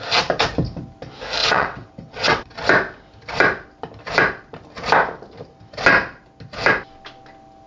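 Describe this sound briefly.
Chef's knife slicing through a thick round of Korean radish onto a camphor-wood cutting board.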